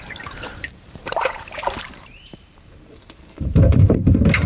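Water splashing in a boat's livewell as a hand grabs crappie out of it: a few light splashes first, then a louder stretch of splashing and bumping in the last second or so.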